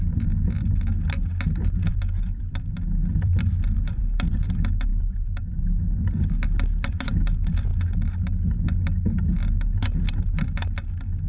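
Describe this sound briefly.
Double scull rowing shell under way, heard through a camera fixed to the boat: a steady low rumble with dense clicking and rattling from the moving sculling gear.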